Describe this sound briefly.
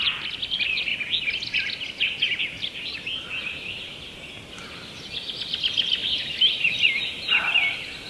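A dense chorus of many songbirds singing at once, fast trills and chirps overlapping without a break, with now and then a brief lower call standing out.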